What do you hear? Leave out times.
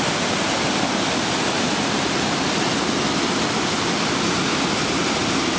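Whitewater of the Niagara River rapids rushing over rock ledges: a loud, steady rush of churning water that does not change.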